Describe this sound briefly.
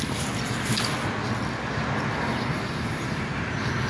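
A man chewing a mouthful of breakfast burrito, a few faint mouth clicks over a steady background hiss.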